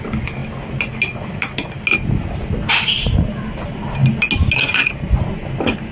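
A metal spoon clinking against the inside of a ceramic mug while stirring instant coffee: a run of light, irregular clinks. There is a short burst of noise about two and a half seconds in.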